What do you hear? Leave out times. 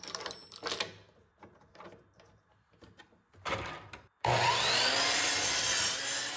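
Sliding miter saw making two cuts through a glued-up pallet-wood bench top to trim its ends. Each time the motor whines up to speed, the blade cuts through the wood, and the saw winds down.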